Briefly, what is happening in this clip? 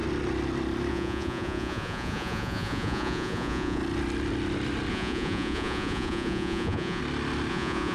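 Single-cylinder four-stroke dirt bike engine running steadily under way, its pitch rising and falling a little with the throttle, over a constant rushing noise.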